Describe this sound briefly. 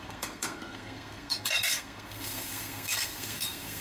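A metal ladle clinking and scraping against a steel pot while stirring a simmering stew.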